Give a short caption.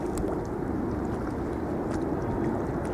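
Harbour water lapping and sloshing over a steady low rumble.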